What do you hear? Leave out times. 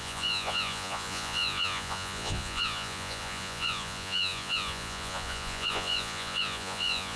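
Seagulls calling over the water: many short cries that fall in pitch, in quick succession, over a faint outdoor hiss.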